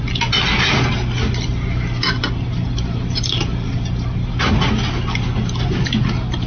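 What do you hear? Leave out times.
Stainless-steel chopsticks and spoons clinking and scraping against metal bowls and dishes in scattered short clicks.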